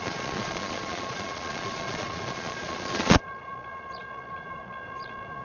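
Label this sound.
train horn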